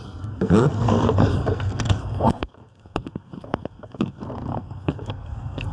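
Rustling of wiring being handled under a car's dashboard, then three sharp snips of wire cutters about half a second apart, the first the loudest.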